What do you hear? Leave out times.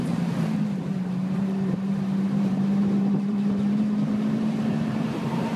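Honda S2000's four-cylinder engine under hard acceleration on a race track.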